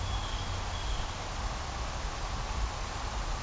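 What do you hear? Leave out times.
Woodland ambience: a steady insect drone with a few faint, short bird chirps scattered through it, over a low rumble.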